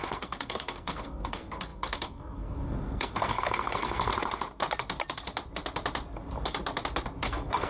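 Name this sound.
airsoft rifle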